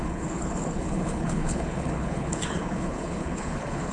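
Pigeons pecking seed off a tiled floor: faint, scattered soft ticks over a low, steady background rumble.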